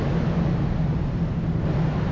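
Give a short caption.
Wind buffeting the microphone on a ferry's open deck over the steady low drone of the ship's engines.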